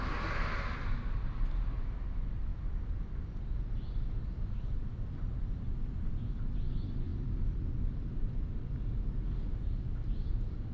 全家大竹店, Dawu Township - Traffic the waves sound
Shop by the highway, Traffic sound, Sound of the waves, Bird cry, Gecko call
2 April 2018, 21:10